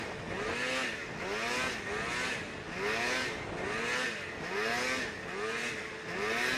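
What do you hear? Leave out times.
Snowmobile engine heard from the rider's seat.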